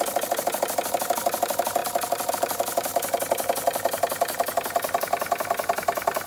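Bing Vesuv live-steam toy vertical engine of about 1903 running under steam, with a rapid, even beat that holds steady throughout.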